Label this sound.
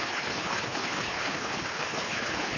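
rain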